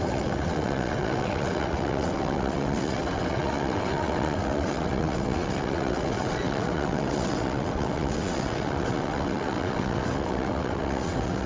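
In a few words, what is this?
train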